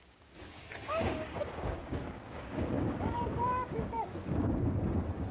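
Heavy downpour with thunder rolling in: a deep rumble builds from about a second in and keeps going over the steady hiss of the rain.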